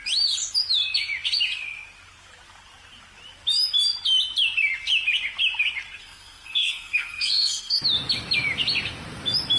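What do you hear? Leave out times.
A small songbird singing.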